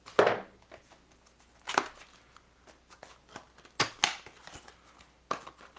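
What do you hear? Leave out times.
A cardboard camera box being opened and handled: irregular tearing, scraping and knocking of the card and its flaps, in short sharp spells with quiet gaps between.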